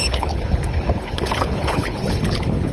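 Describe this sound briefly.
Wind buffeting the microphone over water lapping and slapping against a floating bait boat's plastic hull, with three short high beeps spread through.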